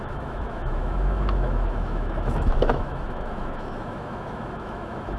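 Car cabin road and engine noise, a steady low rumble that swells for a couple of seconds and then eases. A short, sharp clatter comes just before the middle.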